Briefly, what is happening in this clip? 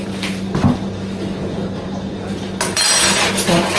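Hands working at a boiled balut (fertilised duck egg) sitting in an egg cup.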